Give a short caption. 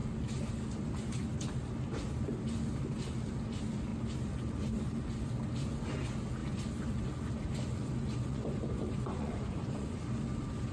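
Minced-pork zhajiang sauce bubbling in an iron wok over a gas burner, stirred with a steel ladle that clinks against the wok several times.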